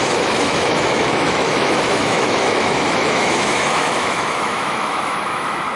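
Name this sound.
train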